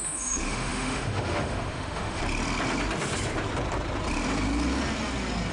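Diesel garbage truck running at the curb while its automated side-loader arm lifts a wheeled bin: a steady engine rumble with hydraulic and mechanical noise, and a short hiss about three seconds in.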